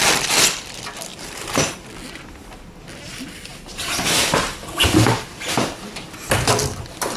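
Small clear plastic bag of crimp terminals crinkling as it is handled, with a sharp click about one and a half seconds in. In the second half, rustling and light knocks of hands moving over the cardboard box and foam packing.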